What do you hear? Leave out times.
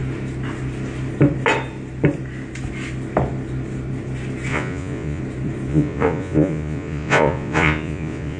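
Light knocks and clicks of kitchen tools handled on a plastic board while rounds of sablé dough are pressed out by hand, over a steady low hum.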